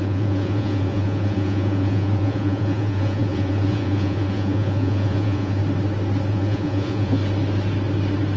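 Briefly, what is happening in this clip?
Steady low hum of a running kitchen appliance.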